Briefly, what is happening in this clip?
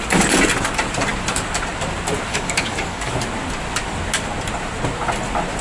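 Domestic pigeons in a loft.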